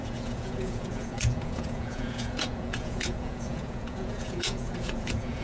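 Football trading cards being flipped and sorted by hand: a few short, sharp clicks and snaps of card stock, over a low steady hum.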